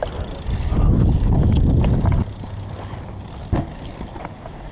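BMX bike rolling slowly on artificial turf, with a louder low rush of noise from about a second in lasting a second and a half, light clicks, and one sharp knock late on.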